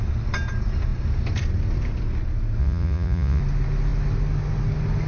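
A van driving onto the highway, heard from inside the cab: a heavy low rumble of engine and road. The engine note rises as it picks up speed, then holds steady.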